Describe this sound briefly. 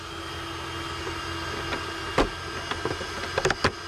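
Steady whine of a small electric motor close by, with a dozen or so sharp clicks and knocks scattered through as the RC car is handled.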